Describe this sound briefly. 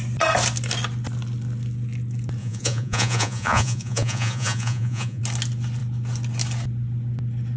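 A spatula scraping and clacking against a stainless steel mixing bowl as batter is stirred and cubed apples are folded in.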